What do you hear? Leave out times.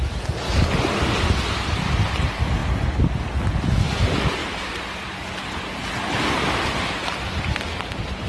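Small waves breaking and washing up the sand.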